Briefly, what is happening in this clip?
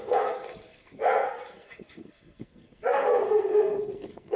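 A dog barking repeatedly in short, high-pitched barks, some in quick pairs, with brief pauses between.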